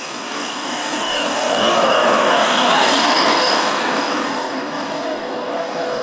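Twin Schübeler HDS 120 mm electric ducted fans of a large scale model Airbus A350 passing low, a high whine over a rushing air noise. The whine climbs steeply in pitch about three seconds in, where the sound is loudest, then holds steady as the sound eases off.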